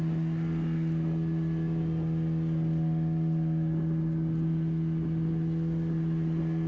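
Fishing boat's outboard motor running under way at a steady, unchanging speed.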